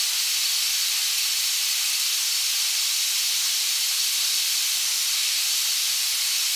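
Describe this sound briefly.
Steady, even hiss with no low rumble and no pitch to it, cutting in and out abruptly.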